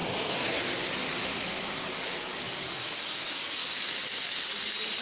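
Steady rushing noise with no clear pitch or rhythm.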